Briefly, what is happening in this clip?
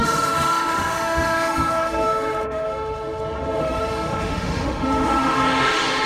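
Diesel locomotive's multi-chime air horn sounding in several long blasts, its chord shifting in pitch between blasts as the train passes.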